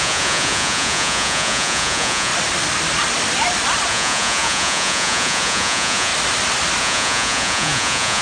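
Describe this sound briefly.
Steady rush of water pouring down the walls of the National September 11 Memorial reflecting pool, a large man-made waterfall falling into the basin.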